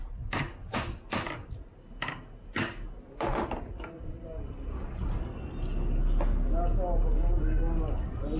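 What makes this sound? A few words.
hammer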